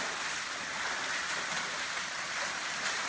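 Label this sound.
swimming splashes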